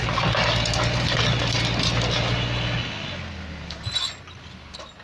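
An engine idling steadily, which cuts out about two and a half seconds in, with a few sharp cracks over it in the first half.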